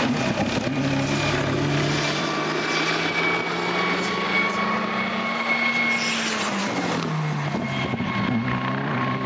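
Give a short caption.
Rally cars driven flat out on a slippery special stage, engines revving hard. The pitch climbs through each gear and drops sharply under braking and downshifts.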